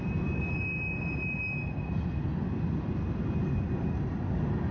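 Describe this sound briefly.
Covered hopper cars of a freight train rolling past: a steady rumble of steel wheels on rail.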